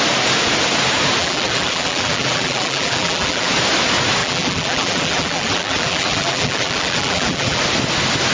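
Loud, steady rush of water, an even noise with no rise and fall.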